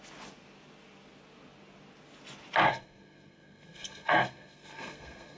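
Knife slicing a thin hosomaki sushi roll on a chopping board: two sharp knocks of the blade meeting the board about two and a half and four seconds in, with a few fainter taps around them.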